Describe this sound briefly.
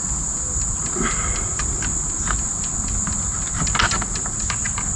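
A few sharp clicks and knocks as a trolling motor is refitted to its transom mount and the clevis pin is pushed through the pivot.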